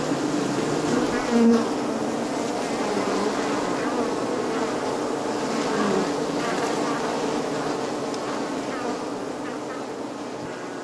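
Honeybees buzzing in a steady, many-toned hum, with a brief louder buzz about one and a half seconds in; the sound slowly fades out near the end.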